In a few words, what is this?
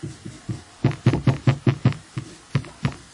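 paintbrush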